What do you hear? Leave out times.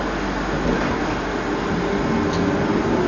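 Steady running noise inside a moving electric city transit vehicle, with a low hum throughout.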